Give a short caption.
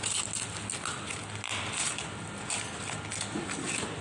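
Boning knife cutting and scraping through a beef shoulder, with irregular sharp clicks and scrapes as the blade works along the meat and bone.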